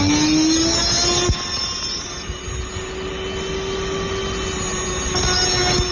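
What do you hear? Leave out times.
High-speed rotary tool with an abrasive cut-off disc grinding down a piece of lapis lazuli.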